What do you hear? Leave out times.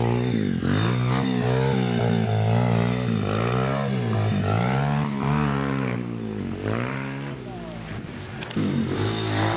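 Esse Factory pit bike's small engine being ridden hard, revving up and down over and over.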